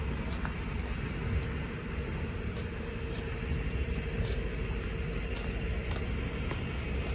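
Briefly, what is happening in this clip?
Double-decker bus engines running close by amid street traffic.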